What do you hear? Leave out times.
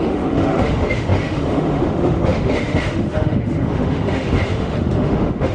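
Electric streetcar running along its track, heard from aboard: a steady rolling rumble with frequent clicks of the wheels over the rails.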